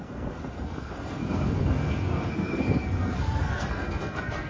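Expedition Everest roller coaster train rolling on its steel track: a heavy, rattling rumble that grows louder about one and a half seconds in, with a run of sharp clacks near the end.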